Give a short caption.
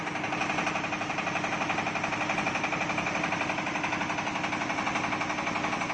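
Diesel engine of a mobile rice mill running steadily with a fast, even diesel clatter.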